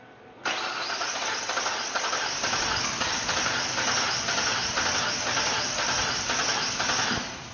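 A Ford van's engine started and running, with coolant spraying out of the engine bay, a dense hissing rush that begins suddenly about half a second in and holds steady for about seven seconds before dying away as the engine is shut off. The spray comes from a worn-out water pump.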